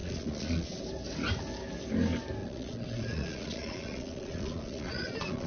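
Water hose spraying onto a pen of young pigs, a steady hiss of water, with a few short pig calls over it.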